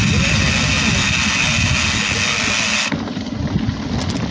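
Wind buffeting the microphone and the rumble of a mountain bike rolling over a dirt trail. For about the first three seconds a steady high hiss rides over it, ending with a click.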